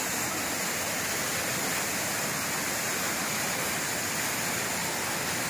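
Fast whitewater mountain river rushing over rocks: a steady, unbroken noise of running water.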